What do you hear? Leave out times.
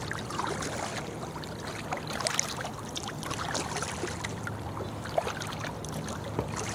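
Kayak paddle blades dipping into and pulling through river water, with drips, small splashes and water trickling along the hull at a steady stroke.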